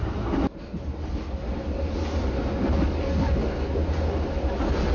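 Passenger train coach running, heard from inside the carriage: a steady low rumble with a faint steady hum above it.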